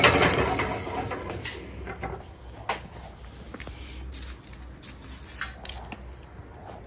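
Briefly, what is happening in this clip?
Electric motor driving the geared rollers of a homemade wire stripper, converted from a metal roller-shear-brake machine, as a copper wire is fed through and grooved.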